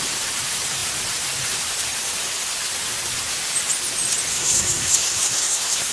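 Steady rain falling on forest trees and foliage, an even hiss. From about four seconds in, a run of short, high chirps sounds over it.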